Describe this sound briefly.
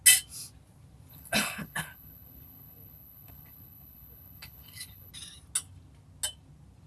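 A metal spoon clinking against a bowl as food is scooped out: a series of sharp, separate clinks.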